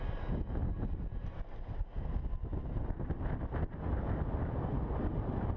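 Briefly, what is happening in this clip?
Golf cart driving along a paved path: a steady rushing noise of the ride and wind on the microphone.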